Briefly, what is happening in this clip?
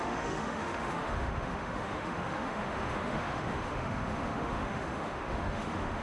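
Steady murmur and general din of a racecourse crowd outdoors, with no single sound standing out.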